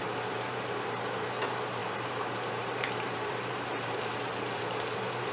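Flour-coated chicken pieces deep-frying in hot oil: a steady sizzle of bubbling oil, with a couple of faint crackles.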